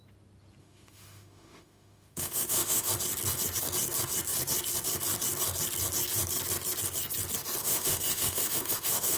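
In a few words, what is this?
scrubbing brush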